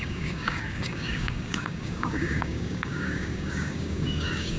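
Birds calling in short chirps and caws, with a few sharp clicks and knocks; the first knock, right at the start, comes as a cricket bat swings at the ball.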